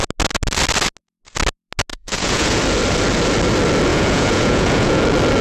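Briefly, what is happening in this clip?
Loud, even rushing noise in an FPV quadcopter's flight recording.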